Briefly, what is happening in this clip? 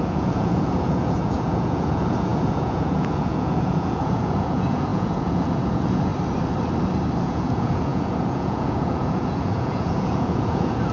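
Steady road noise of a car driving along: tyre and engine noise heard from inside the moving car, even and unbroken throughout.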